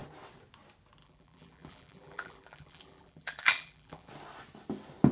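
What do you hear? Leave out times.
Small clicks and knocks of a Nikon F3 camera and its waist-level finder being handled.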